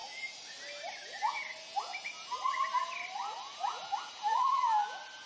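Gibbons' territorial hooting call: a chorus of repeated rising whoops, several voices overlapping, with a faint steady high hiss behind.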